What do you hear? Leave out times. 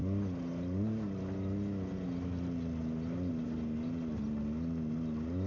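Can-Am Maverick X RC Turbo RR side-by-side's turbocharged three-cylinder engine revving up and down again and again as it is driven hard and slid across loose sand.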